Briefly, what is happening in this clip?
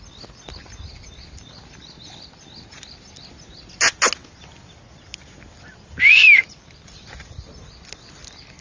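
A parakeet calling: two runs of rapid, shrill repeated screeches, about six in quick succession each, and a single falling call before the first run.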